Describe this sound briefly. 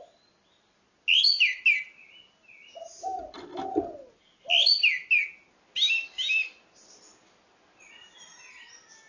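Orange-headed thrush singing.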